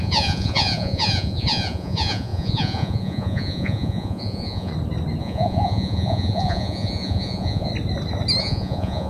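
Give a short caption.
Birds calling.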